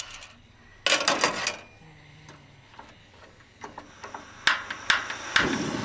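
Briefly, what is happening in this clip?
Metal clatter of a frying pan and tongs on a two-burner gas camp stove.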